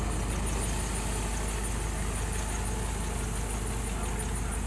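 Tractor-powered wheat thresher running steadily: an engine's low, even drone with a fast, regular ticking over it.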